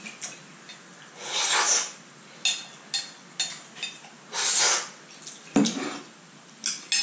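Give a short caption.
Three long slurps as the last noodles are sucked straight from the tilted plate, with chopsticks clicking against the ceramic between them.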